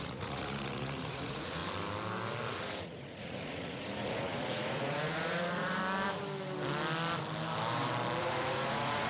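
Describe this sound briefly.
Engines of several demolition derby cars racing together, many overlapping revs rising and falling in pitch as the drivers accelerate and lift off.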